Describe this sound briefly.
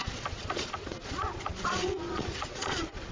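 Dry reed strips and stalks rustling and crackling in irregular bursts as they are woven and handled.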